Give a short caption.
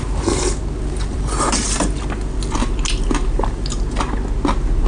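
Close-up eating sounds: chewing and biting noodle soup.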